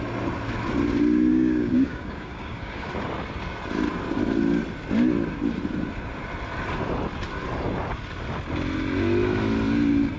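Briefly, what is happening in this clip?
Enduro dirt bike engine working hard on the trail.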